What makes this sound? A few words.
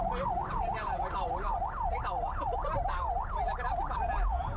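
siren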